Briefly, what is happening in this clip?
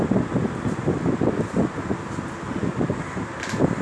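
A steady rushing noise with an uneven low rumble, and a few faint clicks.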